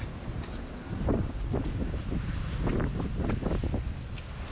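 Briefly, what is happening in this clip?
Wind buffeting the microphone: an uneven low rumble that swells and eases. There are scattered light scuffs of footsteps on pavement.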